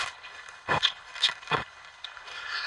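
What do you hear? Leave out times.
Metal fork clinking and scraping on a plate in scattered light clicks, with faint chewing while eating creamy egg noodles.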